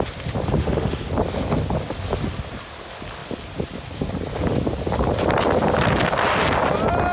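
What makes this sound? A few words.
wind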